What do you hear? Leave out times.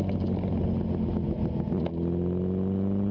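Motorcycle engine running under way at a steady pitch.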